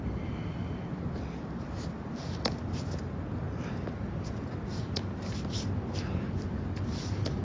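Shoe soles scuffing and scraping on a concrete throwing surface as a thrower turns and shifts through drill positions: many short, light scrapes and clicks over a steady low background rumble.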